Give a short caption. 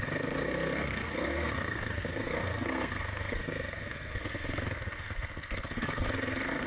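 Dirt bike engine revving up and down as it is ridden over rough trail, with clatter and knocks from the bike over the bumps and a few sharp clicks.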